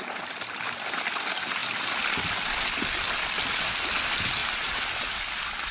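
Steady splashing and churning of water as a mass of caged fish thrash at the surface, scrambling for feed scattered onto the water.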